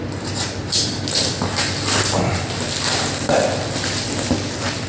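Cardboard box wrapped in packing tape being torn open by hand: a run of irregular ripping and crackling bursts, with one sharper crack just under three and a half seconds in.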